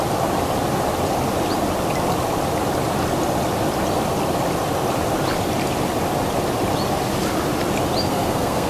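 Steady, dull rush of fast-flowing river water.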